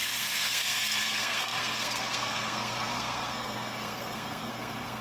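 Chicken broth poured from a carton into a hot pan of seared potatoes and carrots, hissing and sizzling loudly at first and dying down steadily as the liquid covers the pan.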